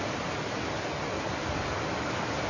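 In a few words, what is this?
rain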